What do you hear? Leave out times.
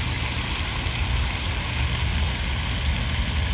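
Wind rumbling on the microphone under a steady, even hiss of outdoor noise.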